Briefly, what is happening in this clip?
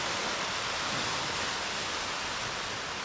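Sea waves washing onto a beach.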